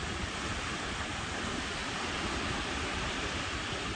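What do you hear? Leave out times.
Steady rush of ocean surf and wind, with an uneven low rumble of wind on the microphone.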